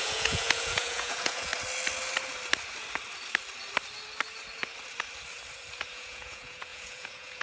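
Small electric kick scooter's motor whining as it pulls away, its pitch rising slowly as it speeds up and then holding steady while it fades into the distance. Short regular clicks, about three a second, run alongside.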